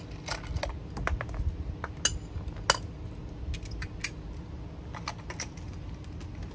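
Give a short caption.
Small metallic clicks and clinks of a wheel-lock key, lug nut and hand tool being handled and fitted at a truck's wheel.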